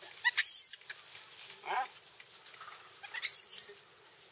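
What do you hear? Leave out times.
Monkeys shrieking.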